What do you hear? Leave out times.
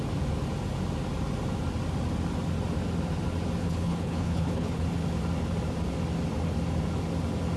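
Cessna 172's piston engine and propeller running steadily in flight, heard from inside the cabin under a constant hiss of airflow.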